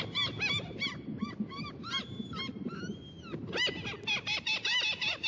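A flock of geese honking, many short calls overlapping in quick succession over a low steady rumble. The calls thin out briefly in the middle, then grow denser and louder from about three and a half seconds in.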